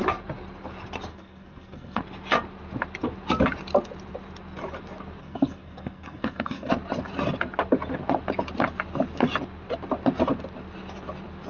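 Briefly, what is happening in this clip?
Hand tools and metal parts clicking, clinking and knocking against the engine's belt-drive components.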